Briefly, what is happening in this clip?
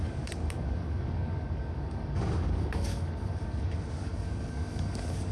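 CYCPLUS A5 cordless electric air inflator's small compressor running with a steady low hum, with a few sharp clicks over it.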